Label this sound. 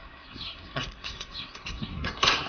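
birds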